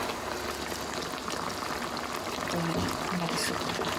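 Chicken feet adobo simmering in a pot as its last bit of sauce reduces down, stirred with a wooden spatula. A couple of knocks of the spatula against the pot come about three and four seconds in.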